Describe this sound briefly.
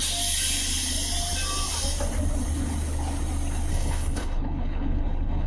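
211 series electric train standing at a platform.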